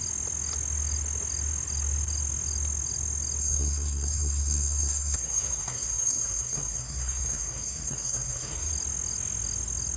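Crickets and other insects chirping: a steady high-pitched trill with a chirp repeating about three times a second over it. Under it a low rumble swells in the middle and drops off suddenly about five seconds in.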